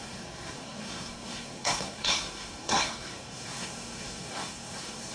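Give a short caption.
A utensil clinking and scraping against a stainless steel mixing bowl, stirring a thick ground pork and carrot filling, with irregular sharp clinks that ring briefly.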